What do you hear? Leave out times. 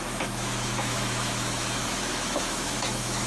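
Green beans sizzling in a stainless steel skillet while a wooden spatula stirs them, knocking sharply against the pan about a dozen times at uneven intervals, over a steady low hum.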